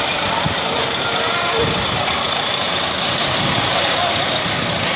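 Steady outdoor din of motor vehicles: motorbikes and tour buses moving and running in a parking area, with a low uneven rumble underneath.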